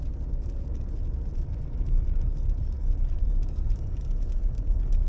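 Car driving on a wet road, heard from inside the cabin: a steady low rumble of engine and tyre noise.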